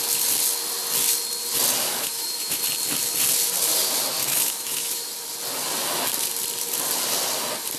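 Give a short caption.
Vacuum cleaner running with a steady motor whine while its crevice nozzle sucks up aquarium gravel from a shag rug. Irregular surges of rattling come again and again as the stones are drawn up the tube.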